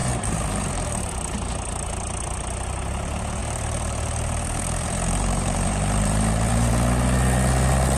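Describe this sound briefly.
Mahindra 475 DI tractor's diesel engine pulling a fully loaded trolley through soft sand.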